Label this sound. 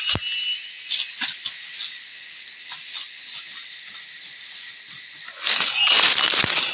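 footsteps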